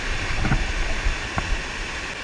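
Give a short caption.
Ocean surf washing against rocks, with wind on the microphone and a few brief knocks from handling.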